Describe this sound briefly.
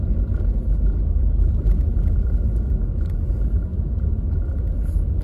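Car cabin noise while driving slowly on a snow-covered road: a steady low rumble from the tyres and engine, with a few faint clicks.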